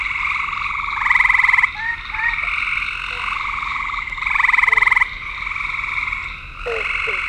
Downe, NJ, USA - bear swamp frogs
several frog species call from a roadside bog